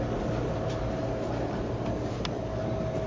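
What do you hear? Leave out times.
Houseboat air-conditioning unit running with a steady low hum and a faint held tone.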